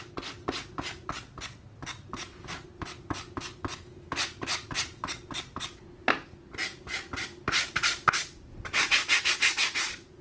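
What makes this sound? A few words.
hand rasp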